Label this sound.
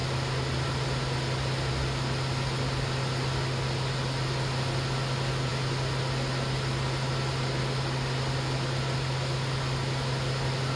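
machine hum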